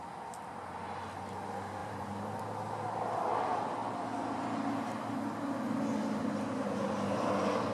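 A motor vehicle running nearby: a steady engine hum with road noise that swells through the middle seconds and then eases slightly.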